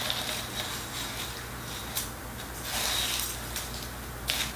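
Hands squishing and kneading fishbowl slime (pink glue slime mixed with clear plastic filler beads), giving wet squishes and crackles at irregular moments over a steady low hum.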